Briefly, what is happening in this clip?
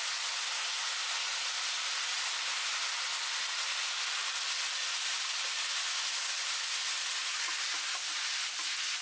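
Beef mince, chilli and green beans sizzling and steaming in a frying pan, a steady hiss with water just added to the pan.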